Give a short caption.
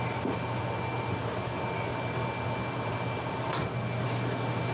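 Omelette frying in a nonstick pan: a faint steady sizzle under a constant appliance hum with two faint steady tones.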